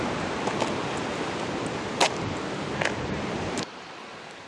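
River water rushing over a low weir and through its stone piers, a steady loud whoosh with a few sharp clicks, the loudest about two seconds in. It cuts off abruptly shortly before the end, leaving a much quieter steady hiss.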